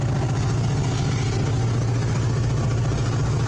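MTA EMD F40PH diesel locomotive running close by with a steady, loud low drone from its engine, over the rumble of the train moving on the rails.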